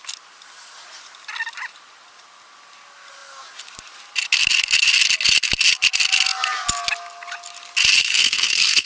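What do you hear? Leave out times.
Copic alcohol-marker nibs scratching and rubbing on bristol board in coloring strokes, with scattered sharp clicks of markers being handled.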